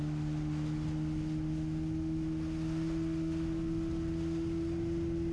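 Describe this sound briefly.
40 hp Mariner outboard motor running hard, driving the boat at speed, its pitch creeping slowly upward. Wind buffets the microphone, with water rushing along the hull.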